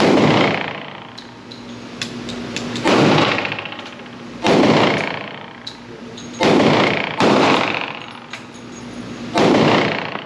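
A Glock 20 pistol in 10mm Auto being fired seven times at a slow, uneven pace, each shot echoing off the walls of an indoor range.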